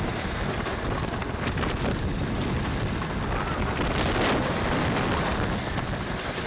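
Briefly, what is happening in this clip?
Wooden roller coaster train running at speed along its wooden track, with heavy wind buffeting the microphone and a few brief screams from riders.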